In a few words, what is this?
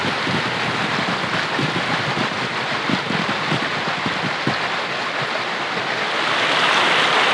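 stream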